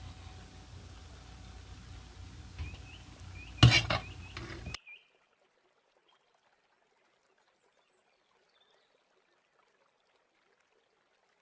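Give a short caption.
A serving spoon knocking against a steel cooking pot.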